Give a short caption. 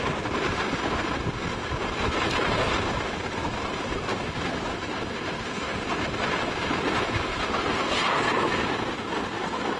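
Small waves washing up on a sandy shore: a steady hiss of surf.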